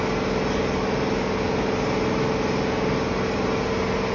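Steady background hum with constant hiss, one low tone held throughout and no change in level.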